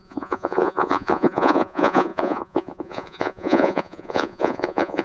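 A thin plastic soda bottle crackling and crinkling as it is squeezed and worked by hand: a rapid, irregular run of sharp crackles.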